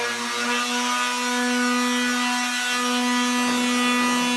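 Handheld electric sander running with a steady hum as it sands the oil paint and gesso surface of a canvas, with a rougher scuffing near the end.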